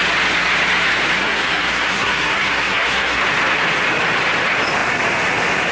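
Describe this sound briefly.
Steam train running: a steady rushing noise with a low hum beneath it.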